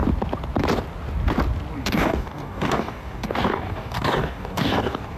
Sound effects > Human sounds and actions
Snow Walk
Boots walking through both icey and soft snow.
snow, walk, walking